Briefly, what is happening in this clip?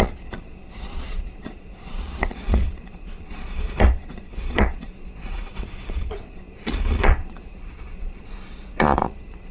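A chef's knife chopping a bar of white chocolate into shavings on a bamboo cutting board.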